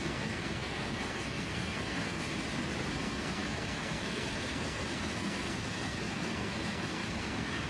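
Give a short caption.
A long freight train's cars rolling past close by: a loud, steady rumble of steel wheels on rail.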